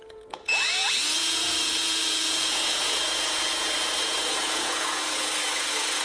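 Power drill with a spring-loaded rivet removal tool starting about half a second in, quickly spinning up to high speed, then running steadily while drilling out a rivet head in sheet metal.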